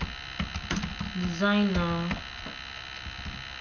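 Computer keyboard keys clicking as a word is typed, over a steady electrical mains hum in the recording. A brief drawn-out vocal sound comes about halfway through.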